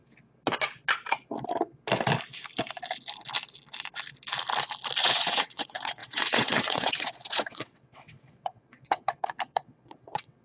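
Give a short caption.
Hands handling trading cards and a clear plastic card holder.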